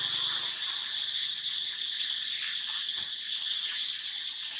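Steady, high-pitched chorus of forest insects, an unbroken shrill buzz.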